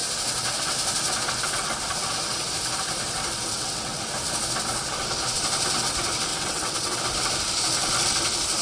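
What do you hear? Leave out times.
Steady running noise of a 200 TPH three-stage stone crushing and screening plant: conveyors and machinery rumbling with the hiss and rattle of crushed stone.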